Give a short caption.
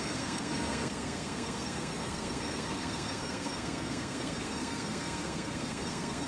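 Steady drone of the HC-130N's four turboprop engines heard from inside the aircraft.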